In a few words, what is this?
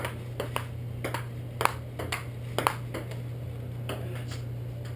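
ping-pong ball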